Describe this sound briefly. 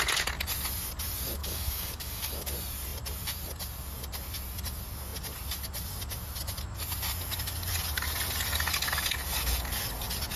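Aerosol spray-paint can spraying: a steady hiss.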